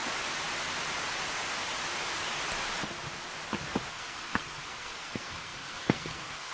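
A steady rushing hiss that cuts off about three seconds in. After it, footsteps on stone paving: a handful of sharp, irregular knocks, the loudest near the end.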